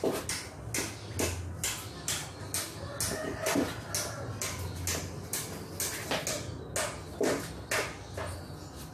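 A cut car tyre being bent and folded by hand and foot: irregular knocks and rubbing of the rubber flexing and hitting the tile floor, with one louder knock about six and a half seconds in.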